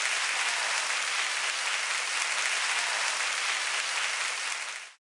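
Theatre audience applauding steadily, fading and then cutting off shortly before the end.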